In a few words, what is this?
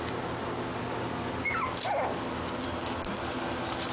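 puppy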